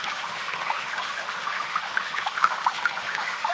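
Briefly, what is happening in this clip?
Steady running water, like a small stream trickling over stones, with many small splashes and no break.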